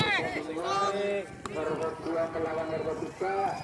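A voice calling out in long, drawn-out shouts, the excited commentary of a village football match as an attack closes in on goal.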